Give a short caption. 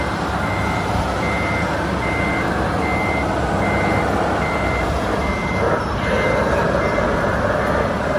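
Remote-control scale truck's sound module playing a reversing beeper: a high beep repeated at a steady pace, over a constant simulated diesel engine rumble.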